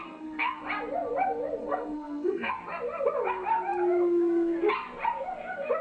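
A small dog howls along to a harmonica: the harmonica plays long held notes that change pitch a couple of times, while the dog's wavering howls rise and fall over them.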